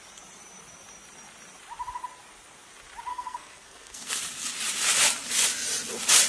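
Two short, rapidly pulsed animal calls about a second apart, then loud rustling and crackling of dry leaf litter and undergrowth from about halfway in, as plants are handled and pulled.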